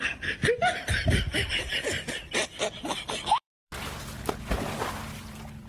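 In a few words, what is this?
laughter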